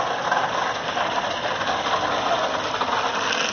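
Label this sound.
toy truck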